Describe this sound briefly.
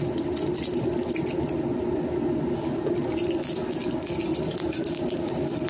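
Plastic shrink-wrap on a card deck crinkling in the fingers as it is picked at to get it open: an irregular stream of small crackling clicks over a steady faint hum.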